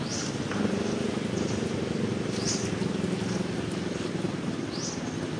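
A short, high, rising chirp repeats three times, evenly about two and a half seconds apart, over a low steady rumble.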